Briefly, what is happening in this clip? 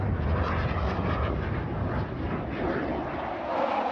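Loud, steady jet engine noise from Blue Angels F/A-18 Super Hornets flying low past.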